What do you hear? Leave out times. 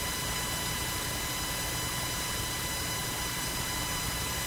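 Loud steady static: an even hiss with a buzz of steady tones and a low hum.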